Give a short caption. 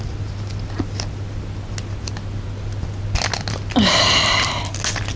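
Plastic wrapping on a Mini Brands capsule ball being picked at by fingers.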